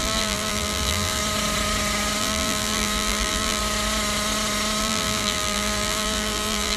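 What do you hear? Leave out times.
Kyosho Inferno Neo 3.0 nitro RC truggy's small glow-fuel engine idling steadily at a constant pitch, not revved.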